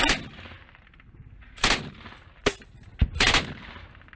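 Gunfire: several loud shots at uneven intervals, about a second apart, with a short burst of shots near the end. This is the supporting fire that opens an infantry assault.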